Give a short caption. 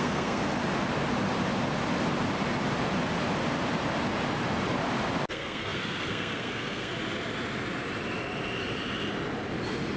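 Bangkok BTS Skytrain electric train at an elevated station platform.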